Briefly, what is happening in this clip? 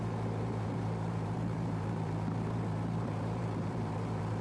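Engine of the miniature railway locomotive Robert running steadily: a constant, even drone with no change in pitch.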